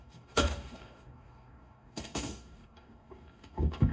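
Sharp clunks and knocks of parts and tools being handled at a camper trailer's axle mount: one loud knock about half a second in, another around two seconds, and a quick cluster near the end.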